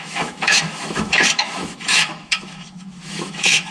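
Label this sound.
ratchet wrench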